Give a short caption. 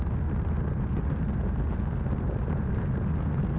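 Steady in-flight noise of a light aircraft: a loud, constant engine-and-propeller drone mixed with rushing air, heard from under the wing.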